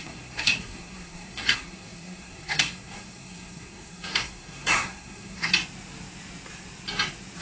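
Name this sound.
RC truck handling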